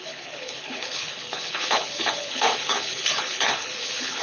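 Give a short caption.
Vegetables stir-frying in a black pan: a steady sizzle.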